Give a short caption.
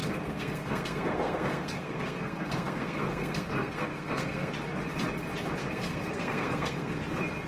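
A Victorian Enoch Rushton silk warping mill running as silk warp is wound and beamed off, giving a steady mechanical rattle of dense, rapid clicks.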